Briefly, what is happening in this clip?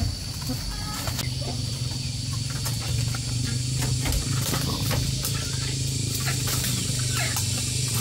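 Scattered light knocks and clatter of a wooden-slat bird cage and bamboo being handled, with chickens clucking faintly in the background.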